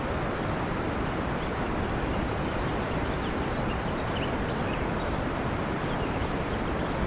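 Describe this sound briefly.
Steady rushing noise with faint, short high chirps scattered through it.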